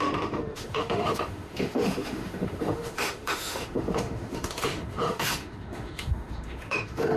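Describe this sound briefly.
Metal spoons clinking and scraping against an aluminium cooking pot and steel plates as rice is served out of the pot and eaten, in a run of irregular clinks.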